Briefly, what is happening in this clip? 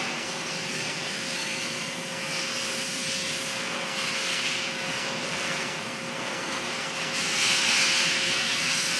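Rubber inner tube rubbing and scuffing against the inside of a motorcycle tyre as it is worked in by hand, a scratchy noise that swells and eases in irregular strokes. A steady faint hum runs underneath.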